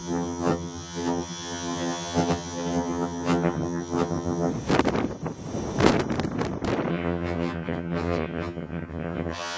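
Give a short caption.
Wind buffeting the microphone in uneven gusts, with a few sharp clicks.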